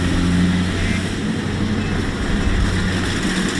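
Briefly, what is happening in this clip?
Kubota DC-70 rice combine harvester running steadily: a low, even diesel engine hum under a broad mechanical rush.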